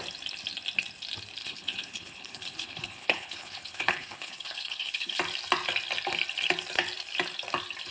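Sliced onions frying in oil in a pressure cooker: a steady light sizzle and crackle. A spoon stirs them, with sharp clicks now and then as it knocks against the pot.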